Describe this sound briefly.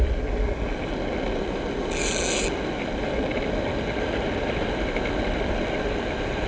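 Small hard wheels rolling fast on rough tarmac on a downhill run: a steady rolling rush that grows slightly louder as speed builds.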